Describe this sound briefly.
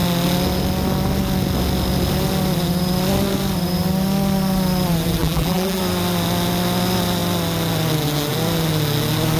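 Blade 350 QX quadcopter's electric motors and propellers whining in flight, picked up by the camera on board; the pitch keeps rising and dipping as the throttle changes.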